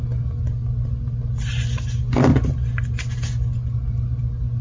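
Desk-top handling while a paper sticker is set into a journal: a light rustle, then one short dull thump about halfway through, followed by a few small clicks, over a steady low background hum.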